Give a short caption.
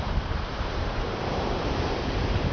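Surf breaking on a pebble beach in a slightly stormy sea, with wind buffeting the microphone in a low, uneven rumble.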